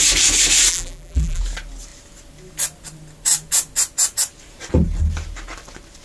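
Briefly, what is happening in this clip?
Sandpaper rubbed back and forth by hand over a rusty steel spade blade to scour off the rust.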